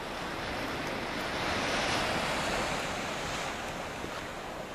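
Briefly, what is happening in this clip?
Sea surf washing on the rocks below the cliffs.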